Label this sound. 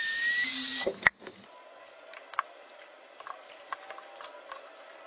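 scroll saw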